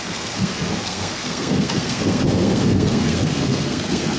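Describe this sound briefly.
Steady rain from a thunderstorm.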